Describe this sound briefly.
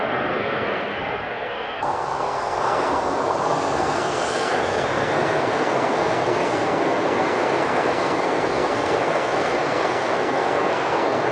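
Twin turbofan engines of a US Navy P-8 Poseidon (CFM56) landing.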